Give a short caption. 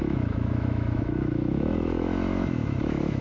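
Dirt bike engine running as the bike is ridden along a trail, its pitch rising and falling as the throttle is rolled on and off.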